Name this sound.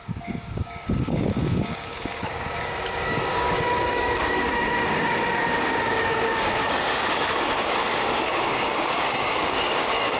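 freight train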